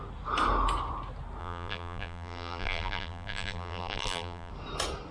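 Scattered light clicks and taps of metal tools and parts being handled on a motorcycle's front end as a fork leg is loosened in its clamps: a soft rustle about half a second in, then a few sharper, separate clicks.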